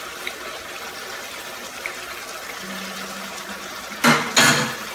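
Ground beef frying in a pan with a steady low sizzle. About four seconds in, two loud, short scrapes of a spatula in the pan as tomato paste is scraped in.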